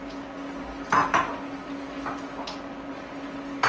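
Cookware clacking against a cooking pot as vegetables go in: two sharp knocks about a second in and a third near the end, over a steady low hum.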